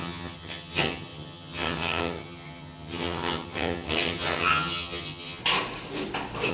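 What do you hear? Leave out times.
Metal plumbing fittings clicking, scraping and clinking irregularly as wall-mixer offsets are screwed into the wall pipe points.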